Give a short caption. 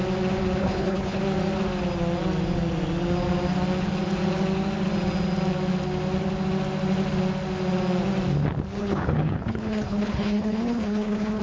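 Camera drone's electric motors and propellers whining steadily in flight, the pitch shifting as it manoeuvres.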